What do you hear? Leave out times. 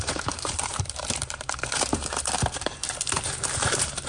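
Clear plastic shrink wrap being torn and peeled off a cardboard box of trading cards, crinkling and crackling throughout.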